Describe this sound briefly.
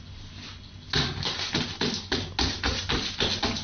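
Bare hands quickly patting and pressing a round of dough spread with poppy seed paste on a marble slab.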